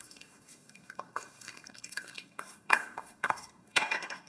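Water and thin seasoning sauce poured from a stainless-steel bowl and a glass measuring cup into a braising pan of chicken, with a run of sharp clinks and knocks of kitchenware, a few ringing briefly near the end.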